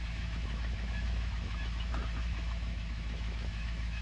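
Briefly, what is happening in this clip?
Boat engine idling steadily with a low, even hum, with a few faint clicks over it.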